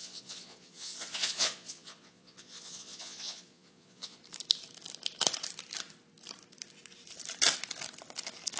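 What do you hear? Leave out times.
Wrapper of a 1993 Topps Football Series 2 trading card pack being torn open and crinkled by hand.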